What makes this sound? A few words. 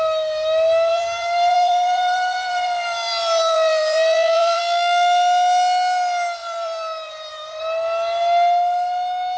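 warning siren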